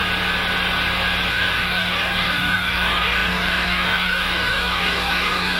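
Asphalt roller's diesel engine running, a steady low mechanical hum that stays even, with no change in pitch or loudness.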